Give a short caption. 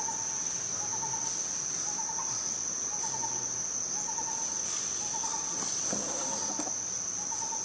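Insects droning steadily at a high pitch.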